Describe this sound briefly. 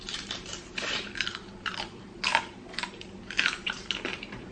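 Close-up chewing and wet mouth sounds of someone eating boiled shrimp, with scattered clicks and crackles as the shrimp shells are peeled by hand.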